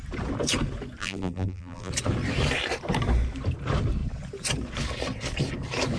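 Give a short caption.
Fishing boat on open water: a steady low rumble with wind on the microphone and irregular sharp slaps of water against the hull.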